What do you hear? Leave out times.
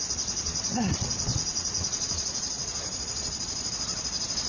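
Steady high-pitched shrill of cicadas.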